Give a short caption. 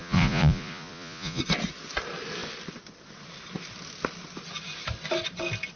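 Split cedar kindling being laid into a small steel tent wood stove's firebox. The sticks scrape and knock against one another and the metal at irregular intervals, with a few sharper knocks standing out.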